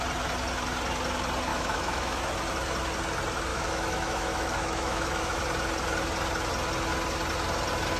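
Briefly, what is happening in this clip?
Turbo-intercooled diesel engine of a Mitsubishi Colt Diesel truck idling steadily, with a diesel knock.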